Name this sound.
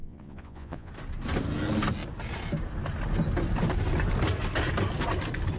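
handling noise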